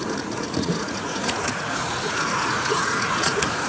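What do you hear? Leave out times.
HO-gauge model train with a camera car rolling along sectional track close to the microphone: a steady rolling rattle of wheels on rail, with irregular clicks as the wheels cross rail joints. It grows louder over the course of the sound.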